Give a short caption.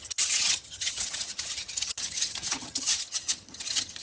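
Aluminium-foil masking crinkling and rustling in irregular bursts as it is handled and pulled off a masked motorcycle body panel, with masking tape being peeled away.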